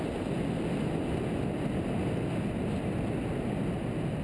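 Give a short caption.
Loud, steady wind noise: airflow rushing over the microphone of a camera mounted on a hang glider in flight.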